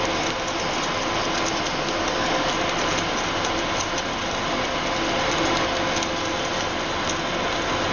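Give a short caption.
Automated arc welding on a Kistler welding machine: a steady crackling hiss as the torch runs along the seam of a turning lobster-tail pipe elbow, with a steady hum underneath.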